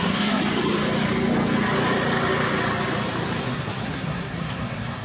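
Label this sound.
road traffic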